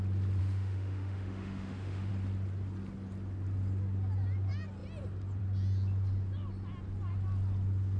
Mogan, Gran Canaria, on a beach
Lomo Quiebre, Las Palmas, Spain